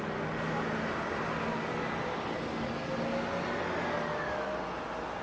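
City street traffic: the steady noise of motor vehicles running past, with an engine note that rises and falls slightly.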